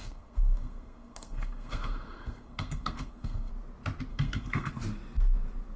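Typing on a computer keyboard: a scatter of irregular key clicks. A couple of dull thumps are mixed in, the loudest about five and a half seconds in.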